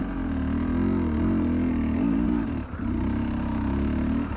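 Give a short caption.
Dirt bike engine ridden at low speed along a narrow forest trail, its note rising and falling with the throttle.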